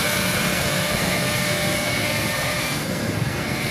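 Eldorado gun drilling machine running, its electric motors giving a steady mechanical hum with a few constant whining tones.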